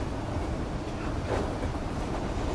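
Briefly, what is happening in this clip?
Freight cars of a long mixed manifest train rolling past: a boxcar, a tank car and a string of autorack cars. A steady rumble of steel wheels on the rails.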